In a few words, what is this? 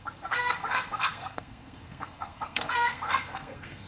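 chicken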